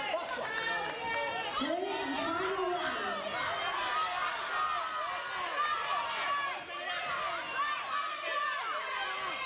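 Ringside crowd shouting and cheering, many voices, a lot of them high, calling out over one another.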